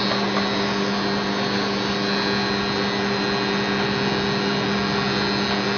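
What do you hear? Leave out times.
Electric cartridge tattoo machine running steadily while needling skin: a constant, even hum.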